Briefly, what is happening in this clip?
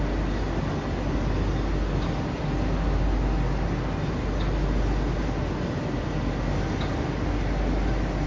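Steady low rumble and drone of printing-plant machinery running, with a few faint ticks scattered through it.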